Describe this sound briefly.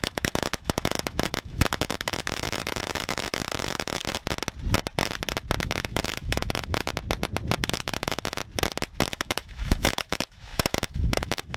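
A long string of firecrackers going off, a rapid unbroken run of sharp bangs and pops as it burns down the line.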